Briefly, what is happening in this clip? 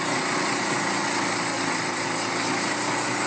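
Homemade band sawmill running steadily: its small gasoline engine drives the band blade through a log as the carriage is pushed along.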